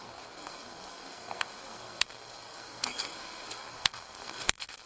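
Steady hiss with about half a dozen sharp clicks scattered through it, from a small camera being handled while it pans.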